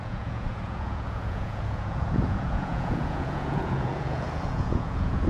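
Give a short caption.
Wind rumbling on the microphone of a camera riding along on a moving bicycle.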